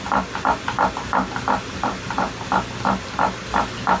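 Paintbrush being rinsed in water, swished against the container in short, even strokes about three a second.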